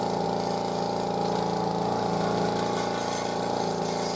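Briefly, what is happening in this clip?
Old brush cutter's small two-stroke engine running steadily.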